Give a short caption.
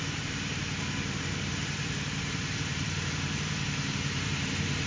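Steady low mechanical hum of a running motor, unchanging throughout, with a faint fast even ticking high in pitch over it.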